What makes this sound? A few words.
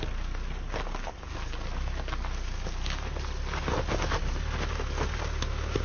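off-road vehicle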